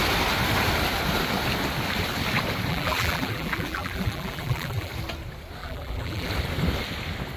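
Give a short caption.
Wind buffeting the microphone over the wash of sea surf.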